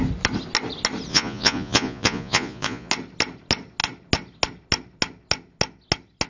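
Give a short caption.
Hammer peening a steel scythe blade on a small peening anvil set in a wooden stump.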